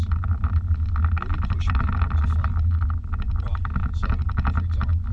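Steady low drone inside the cabin of a moving BMW M5: engine and road noise while driving.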